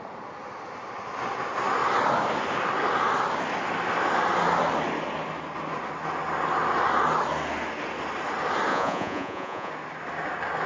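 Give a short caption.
Cars passing close by one after another on a multi-lane road.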